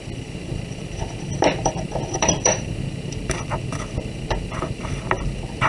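Wooden dowel being rolled over a clay slab, with scattered light clicks and knocks of wood against wood, the loudest about one and a half and two and a half seconds in.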